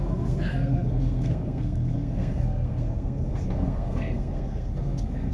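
Indistinct background voices of people at the cattle pens over a steady low rumble.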